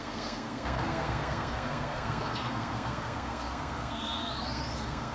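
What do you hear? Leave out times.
Small songbirds calling.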